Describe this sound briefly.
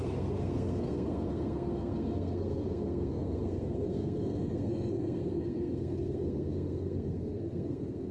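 Loaded coal trains climbing a grade at slow speed: a steady low rumble of heavy hopper cars rolling on the rails, with the hum of diesel locomotives working, gradually fading.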